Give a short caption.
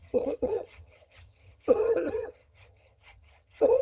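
A handsaw cutting a small snow-covered sapling in three short bouts of quick strokes, the blade ringing with a wavering pitch.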